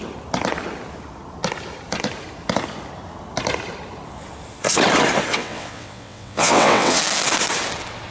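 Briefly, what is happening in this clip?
Brightstar consumer fireworks firing.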